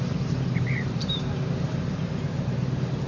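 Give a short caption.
Birds chirping in short, scattered calls over the steady low drone of a motor.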